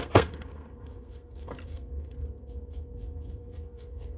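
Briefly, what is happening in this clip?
Long metal tweezers picking and scraping through soaked, gritty potting mix around a succulent's roots: many small clicks and ticks.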